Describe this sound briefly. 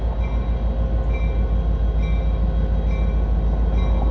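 Norfolk Southern diesel-electric locomotive running as it approaches slowly.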